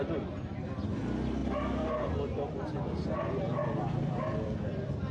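Indistinct conversation among a small group of men in the street, with their talk running on and off.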